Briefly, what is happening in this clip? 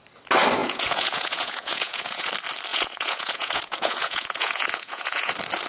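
Clear plastic wrapping around a stack of trading cards crinkling and crackling as hands handle it and pull it open.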